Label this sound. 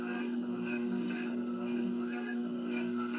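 treadmill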